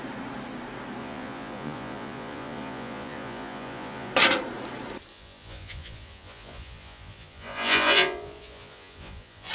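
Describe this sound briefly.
Spare ribs and a foil packet of vegetables sizzling over hot coals on a grill.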